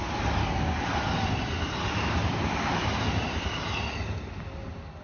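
Electric train passing close by on the line, its rumble swelling over the first second, staying strong, then fading from about four seconds in, with a whine falling slightly in pitch.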